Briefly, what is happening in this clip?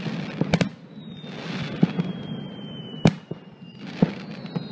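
Aerial fireworks display.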